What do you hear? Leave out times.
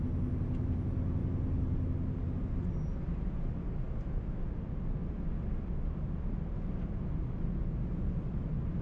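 Scania 590S truck's 13-litre straight-six diesel and tyres on a snow-covered road, heard inside the cab as a steady low drone while driving.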